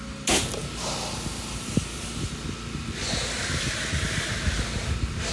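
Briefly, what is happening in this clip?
A steady low hum with a faint steady whine.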